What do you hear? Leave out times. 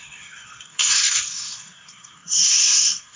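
An omelette cooking gently in an aluminium frying pan while a metal spoon is put down into a steel bowl with a short clatter.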